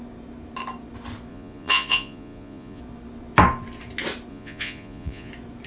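Glass bowls and kitchen utensils clinking and knocking as they are set down and moved about on a table. A run of separate sharp clinks begins about half a second in; the loudest, about one and a half seconds in, rings briefly, and a heavier knock follows near the middle.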